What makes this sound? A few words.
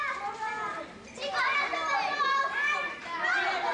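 children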